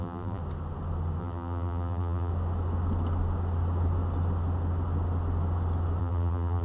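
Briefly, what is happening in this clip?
A car's engine and tyre noise heard from inside the cabin while driving.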